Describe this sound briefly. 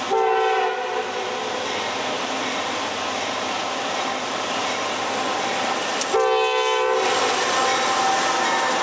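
Norfolk Southern diesel locomotives hauling a coal train approach, their rumble growing steadily louder.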